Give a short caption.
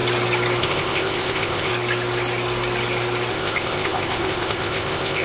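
Aquarium filter running: a steady trickle of water with a constant low electric hum.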